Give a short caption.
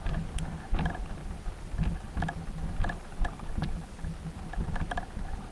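Mountain bike rolling down a loose, stony track: a steady low rumble of tyres on gravel under irregular clicks and rattles as the bike goes over stones.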